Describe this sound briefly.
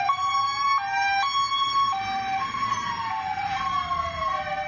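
Fire engine sirens on an emergency run.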